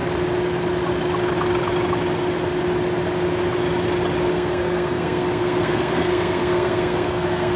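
Diesel locomotive engine idling at a standstill: a steady drone with one strong held note over the engine's rumble.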